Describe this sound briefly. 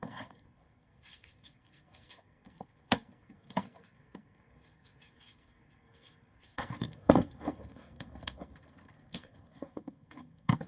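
Clicks, taps and knocks of small metal and plastic parts being handled and fitted together: a flap disc, its nut and a plastic drill attachment.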